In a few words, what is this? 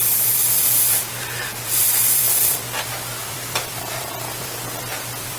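blowing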